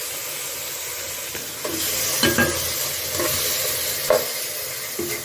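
Steel spoon scraping and knocking against an aluminium cooking pot as vegetable gravy is ladled in, with a few sharp clinks, the loudest about four seconds in, over a steady hiss.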